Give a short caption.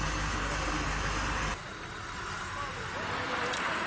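Roadside noise: a steady rumble of vehicles on the highway and idling nearby, with faint voices of people talking.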